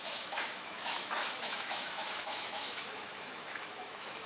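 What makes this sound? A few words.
seal peeling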